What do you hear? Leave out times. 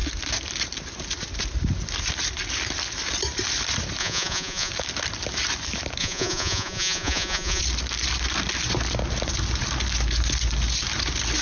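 Newspaper crinkling and rustling under the paws of month-old rough collie puppies moving about their pen, with many small clicks and taps.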